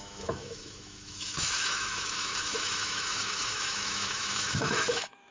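Egg-dipped bread frying in butter in a frying pan, sizzling steadily. The sizzle starts suddenly about one and a half seconds in, after a few light taps, and cuts off abruptly near the end.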